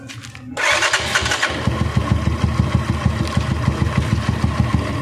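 Single-cylinder four-stroke motorcycle engine starting about a second in and running at a steady idle, with a litre of diesel in its crankcase to flush out debris. The sound cuts off suddenly just before the end.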